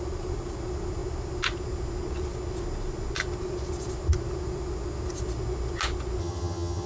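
Light clicks and taps of two folded Samsung Galaxy Z Flip 5 phones being handled and knocked against each other, four in all, the loudest about six seconds in, over a faint steady hum.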